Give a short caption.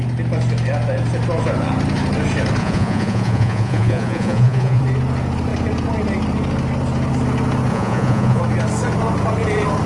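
Sherman M4A4 tank driving slowly past, its engine running with a deep, steady note, with voices around it.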